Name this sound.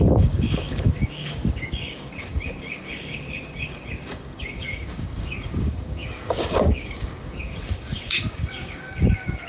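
wood handling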